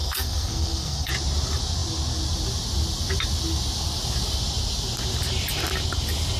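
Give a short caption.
A few scattered clinks and knocks of metal parts as the steel arm and clamp of a Strong Arm pottery tool are lifted off the wheel and handled. Under them runs a steady high insect drone.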